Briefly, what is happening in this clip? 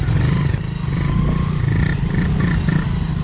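Hero Splendor Plus's single-cylinder four-stroke engine running steadily at low speed in low gear, with a dense low pulsing note.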